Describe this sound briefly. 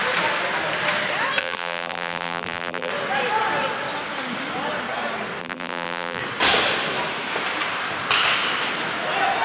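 Ice hockey game sounds.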